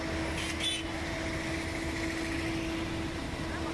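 Street traffic with a vehicle engine running steadily, giving a constant low rumble and a steady hum. A brief high hiss comes about a second in.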